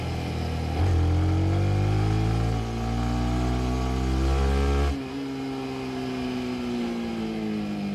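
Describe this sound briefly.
Yamaha MT-15's single-cylinder engine through its stock exhaust while riding: it revs up and drops back several times as it shifts through the gears.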